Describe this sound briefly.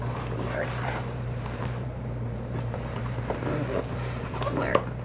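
Cardboard beer carton being handled and slid over a cat.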